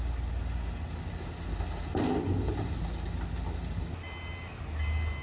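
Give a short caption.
Heavy tipper dump truck's diesel engine running as it raises its bed and dumps a load of rock, with repeated knocks and clatter of rocks tumbling out.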